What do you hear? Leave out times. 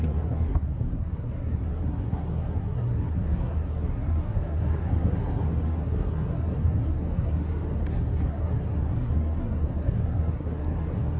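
A tour boat's engine running with a steady low drone under wind noise on the microphone.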